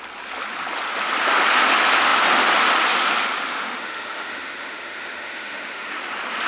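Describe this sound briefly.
Small waves breaking and washing up a sandy beach.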